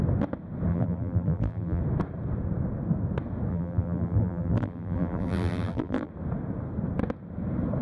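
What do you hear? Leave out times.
Aerial fireworks display: shell bursts going off in quick, irregular succession, many sharp bangs over a continuous low rumble of booms.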